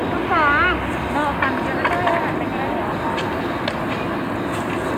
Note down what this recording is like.
In this audio you will hear the Skate Park of 15th Avenue with 4th Street, Zipaquirá municipality. You will hear the nearby transit of this place, people taking their dogs, children out for a walk playing, birds singing, the siren of an ambulance and of course young people riding their skateboards on the track.